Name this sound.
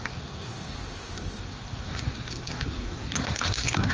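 keys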